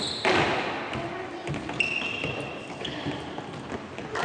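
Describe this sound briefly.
Children's footfalls and landings thudding on a sports-hall floor as they run and jump over low hurdles, echoing in the large hall, with brief high squeaks and children's voices.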